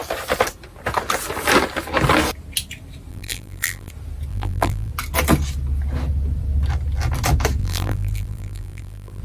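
Cardboard packaging and a boxed paint set being handled, rustling and scraping, with a few sharp clicks and scrapes from a plastic box cutter. A low steady rumble runs underneath in the second half.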